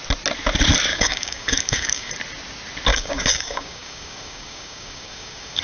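Underwater camera rig being pulled through the water, picking up one sharp knock about a third of a second in, then scattered clusters of crackling clicks over a faint steady hiss.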